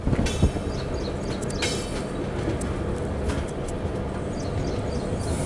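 Passenger train rolling out on the rails, heard at an open coach doorway: a steady rumble of wheels on track, with a couple of thumps about half a second in and scattered clicks. The sound cuts out for a moment right at the start.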